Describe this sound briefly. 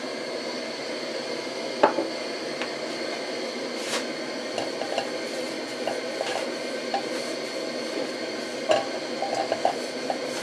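Aluminium pan on a stove top being wiped with a cloth while hot, spreading the seasoning oil thin: scattered knocks and clicks as the pan shifts on the burner.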